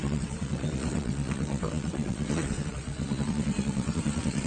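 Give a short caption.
Kawasaki Ninja 650R's parallel-twin engine running steadily at low revs as the bike creeps along at walking pace, with a few short knocks.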